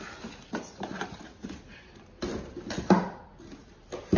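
Cardboard boxes being handled and shifted on a tiled floor: a series of scuffs and knocks. The loudest thumps come a little after three seconds in and near the end.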